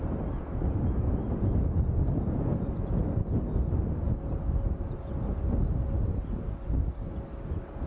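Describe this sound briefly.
Airbus A320 jet engines on final approach and landing, mixed with heavy wind rumble on the microphone.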